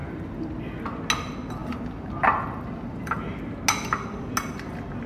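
A metal spoon clinking against a glass bowl while mixing chicken pieces in a thick marinade: about six irregular knocks, each with a brief glassy ring.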